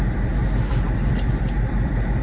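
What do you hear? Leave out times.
Steady low rumble of a car heard from inside the cabin, with a few faint light clicks over it.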